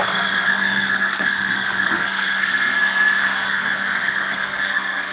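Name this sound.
microphone noise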